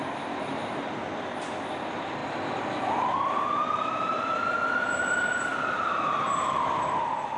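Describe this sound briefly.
Fire-truck diesel engines running as the apparatus pull out of the hall on a call.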